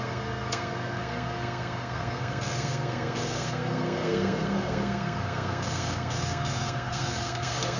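Small airbrush compressor running steadily as it builds pressure, with several short bursts of air hissing from the empty airbrush as its trigger is pressed, the first about two and a half seconds in and a quick cluster near the end.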